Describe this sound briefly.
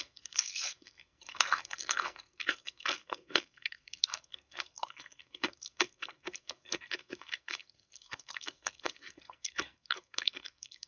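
Close-miked eating sounds: bites into a whole yellow stingray liver and moist chewing with many small clicks and smacks.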